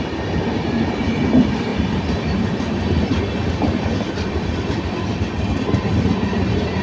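Indian Railways LHB passenger coaches running past on the track: a steady rumble of wheels on the rails, with a few faint clicks, as the last coaches of the express go by.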